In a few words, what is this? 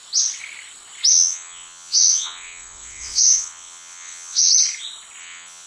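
animal chirp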